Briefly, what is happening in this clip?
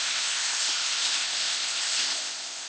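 Raw chicken pieces going into hot masala in an iron kadai.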